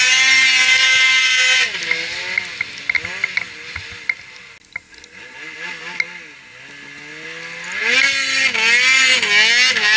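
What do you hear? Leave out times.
Ski-Doo Freeride 800 snowmobile's two-stroke engine running at high, steady revs.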